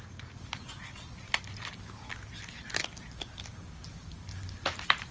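A cat chewing its food, with irregular crunches as it bites.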